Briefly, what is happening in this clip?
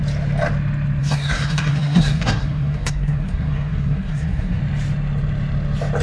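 An engine running steadily at idle, with intermittent metallic clicks and rattles over it.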